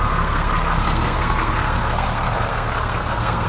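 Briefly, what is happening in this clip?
International DT466 inline-six diesel engine idling steadily.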